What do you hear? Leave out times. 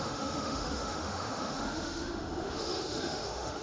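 Handheld propane torch burning steadily, its flame swept over carved wood to singe off the loose, frayed fibres before painting.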